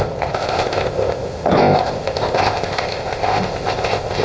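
Small clicks and taps of things being handled on a kitchen counter, with one louder short knock a little under two seconds in.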